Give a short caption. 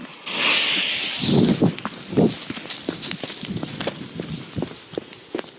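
Fireworks going off: scattered pops and crackles throughout.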